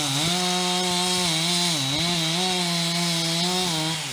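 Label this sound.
chainsaw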